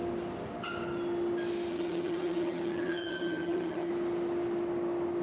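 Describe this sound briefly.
Electric multiple-unit train standing at a platform, its on-board equipment giving a steady hum with a clear tone.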